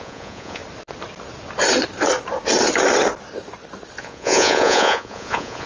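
A person slurping spaghetti noodles in a spicy cream sauce, in four loud hissing sucks: three in quick succession a little past one and a half seconds in, then one more about four and a half seconds in.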